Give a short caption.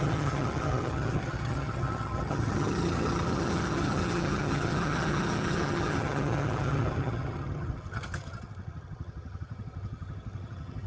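A Honda Cub's 125 cc single-cylinder engine running as the motorcycle is ridden, with wind noise on the microphone.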